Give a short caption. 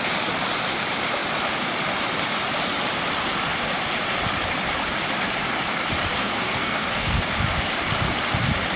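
Small waterfall pouring and dripping over a rock ledge hung with icicles: a steady, faint splashing hiss of water.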